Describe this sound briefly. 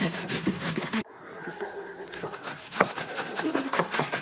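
Cucumber rasped against a stainless steel box grater in quick, repeated scraping strokes.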